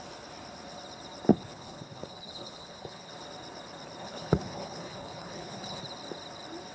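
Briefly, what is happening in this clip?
Fireworks shells bursting in the distance.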